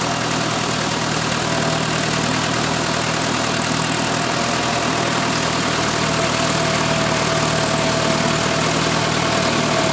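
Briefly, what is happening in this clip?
Tractor engine running steadily while a tractor-mounted rotary mower cuts grass, growing louder as the tractor comes closer.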